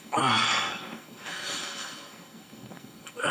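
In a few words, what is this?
sigh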